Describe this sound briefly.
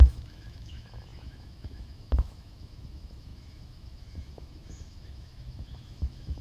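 Woodland ambience.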